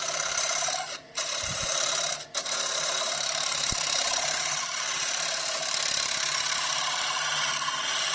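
Standard woodturning scraper cutting the outside of a spinning wooden platter blank on a lathe: a loud, steady scraping roughing cut that throws off shavings. The tool comes off the wood twice for a moment between a half and two and a half seconds in, and the cut stops abruptly at the end.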